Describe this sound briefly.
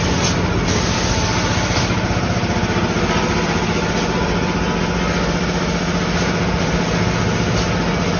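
Automatic spray painting machine for cabinet doors running: a steady mechanical hum with a broad hiss from the moving spray gun head and the booth's equipment.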